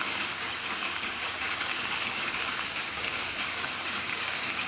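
Curd masala frying in oil in a kadai around pieces of fried chicken, a steady sizzling hiss with fine crackles as it bubbles.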